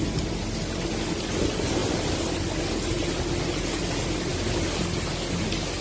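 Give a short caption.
Hurricane wind and heavy rain: a steady, dense rushing noise with no let-up.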